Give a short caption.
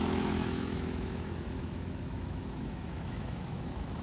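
Racing kart engines running at speed on track.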